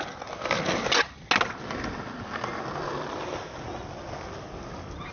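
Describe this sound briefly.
Skateboard wheels rolling on concrete.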